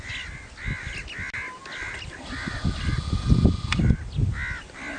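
Crows cawing over and over, about two short calls a second. Low rumbling noise, loudest in the middle, and a sharp click about four seconds in.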